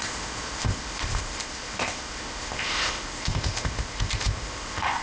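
Computer keyboard keys pressed a few at a time, faint and scattered, with a short run of keystrokes about three seconds in.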